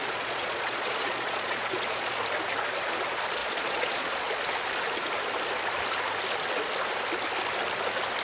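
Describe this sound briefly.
Shallow creek water flowing and splashing over rocks and around a fallen log: a steady, unbroken rush, picked up by a camera's built-in microphone.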